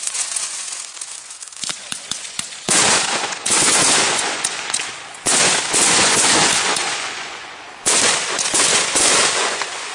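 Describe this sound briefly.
Consumer 1.4G aerial fireworks going off.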